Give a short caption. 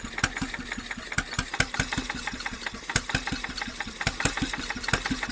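Lidan 5 hp single-cylinder hot-bulb (semi-diesel) marine engine running steadily, each firing stroke a sharp knock in an even, unhurried beat.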